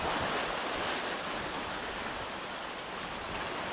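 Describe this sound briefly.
Sea waves washing against shoreline rocks, swelling and easing several times, with wind buffeting the microphone.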